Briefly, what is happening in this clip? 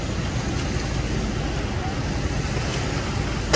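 Steady low engine rumble of idling vehicles or boats.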